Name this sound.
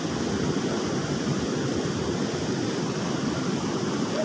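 stream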